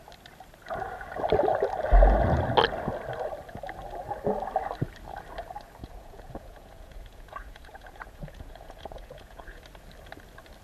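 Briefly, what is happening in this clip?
Muffled water gurgling and sloshing, heard with the microphone underwater, with scattered clicks and several louder swells of rushing water.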